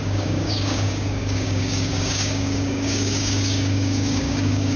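A steady low mechanical hum runs throughout, with short crinkles and rustles of a foam takeaway box and a thin plastic bag being handled and opened.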